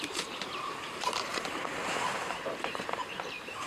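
A few sharp clicks or taps, bunched together about a second in and again briefly near three seconds, over a faint steady outdoor hiss.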